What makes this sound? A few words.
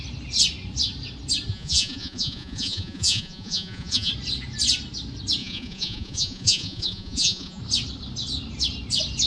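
bird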